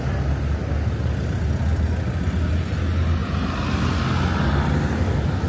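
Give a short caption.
A motor vehicle's engine running with a steady low rumble.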